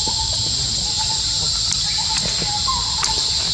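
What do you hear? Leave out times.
Steady high-pitched chorus of insects.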